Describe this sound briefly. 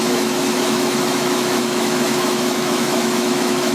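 Large inline six-cylinder stationary gas engine of a 200 kW biomass gasification generator set, running on producer gas at steady speed. The sound is loud and even, with a constant tone in it.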